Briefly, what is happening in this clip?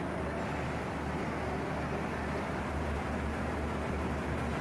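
Ambient noise of a busy railway station hall: a steady low rumble under a general din of people and machinery.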